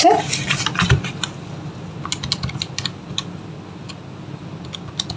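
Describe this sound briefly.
Keys being pressed on a Casio fx-991EX scientific calculator.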